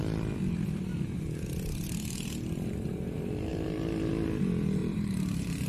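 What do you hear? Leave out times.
Scooter and small motorcycle engines racing on a dirt track, revving up and easing off again and again, so the pitch keeps rising and falling.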